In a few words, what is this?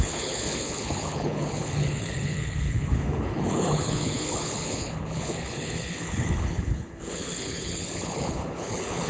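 breathing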